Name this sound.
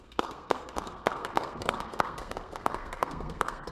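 applause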